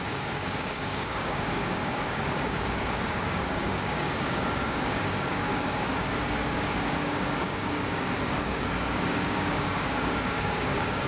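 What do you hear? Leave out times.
Textile waste opening machine running, its chain-driven rollers and beaters turning waste into loose cotton: a steady, loud mechanical rush with a few faint steady tones, unchanging throughout.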